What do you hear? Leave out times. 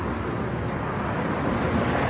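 Road traffic noise: a steady rush of passing vehicles.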